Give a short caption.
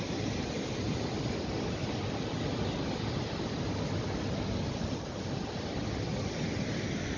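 Steady rushing of a large waterfall and its fast mountain river, with wind buffeting the phone's microphone.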